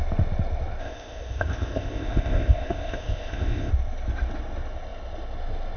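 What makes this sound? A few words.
water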